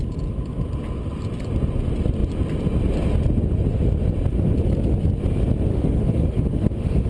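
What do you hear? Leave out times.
Rushing wind noise and tyre rumble from a downhill mountain bike ridden fast, heard through a helmet-mounted camera's microphone.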